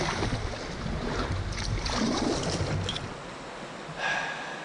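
Water sloshing along a canoe's hull on a river, with wind buffeting the microphone; the wind rumble drops away a little over three seconds in.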